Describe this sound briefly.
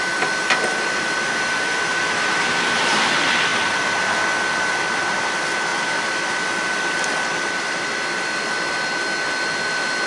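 Scattered metal clicks and clinks of hand tools and parts at a generator engine's oil pressure switch, over a steady high tone.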